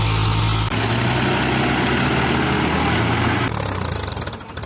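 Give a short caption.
John Deere tractor diesel engines running steadily under load.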